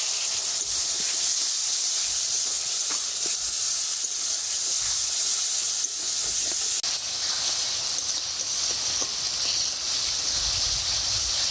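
Onion-tomato spice masala sizzling in hot oil in an aluminium kadai as it is stir-fried down with a spatula, with a little water added so the spices don't burn. A steady hiss with a few faint scrapes of the spatula.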